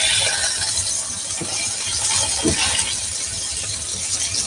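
Chicken and haloumi burger patties sizzling in a frying pan, a steady crackling hiss, with a couple of short knocks of a spatula against the pan.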